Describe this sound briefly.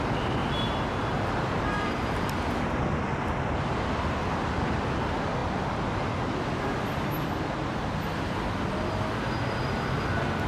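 Steady road-traffic noise, an even wash of passing cars with no single vehicle standing out.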